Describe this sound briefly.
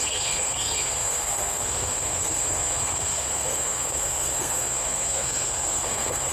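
Steady high-pitched drone of insects over the even rush of a small mountain stream.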